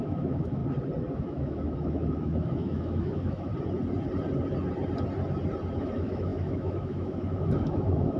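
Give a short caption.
Steady engine and tyre noise of a car on the move, heard from inside the cabin.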